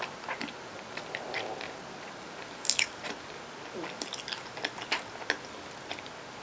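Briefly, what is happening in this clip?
Closed-mouth chewing of a mouthful of peanut butter and marshmallow sandwich, picked up close for a mukbang: soft, irregular mouth clicks and smacks.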